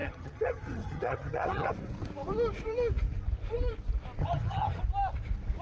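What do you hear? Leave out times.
Wind rumbling on a body-worn camera's microphone.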